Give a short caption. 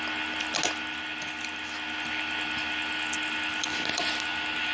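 Sharp clicks from working a laptop.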